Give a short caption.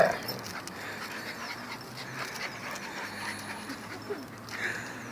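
Dogs play-fighting.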